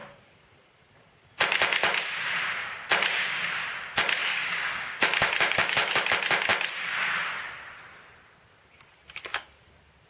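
Ruger SR-22 semi-automatic .22 LR rifle fired rapidly: a quick burst of about five shots, two single shots a second apart, then a fast string of about ten, the echo dying away after it. A few light clicks near the end as the magazine is handled.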